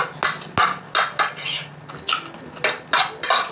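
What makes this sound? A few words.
cutlery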